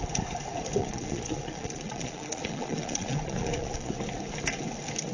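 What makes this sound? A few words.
underwater noise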